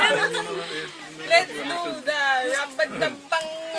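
A group of people talking and laughing together, several voices at once.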